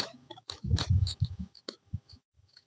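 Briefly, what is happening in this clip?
Lollipop wrapper being torn open and peeled apart by hand.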